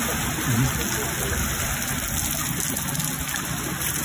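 Water gushing steadily out of a concrete outlet channel, a continuous churning rush with no breaks.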